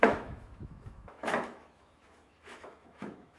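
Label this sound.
cordless drill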